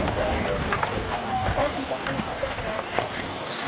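A horse's hooves clip-clopping irregularly on a dirt path as it pulls a two-wheeled cart, with faint voices behind.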